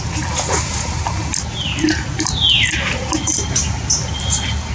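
A macaque gives two high squealing calls that fall sharply in pitch, about two and three seconds in, among small clicks and rustles.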